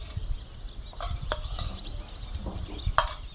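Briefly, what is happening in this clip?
Stainless-steel spatula stirring and scraping moong dal in a metal kadai: the dry lentils rustle and hiss against the pan, with scattered sharp clicks of the spatula on the metal.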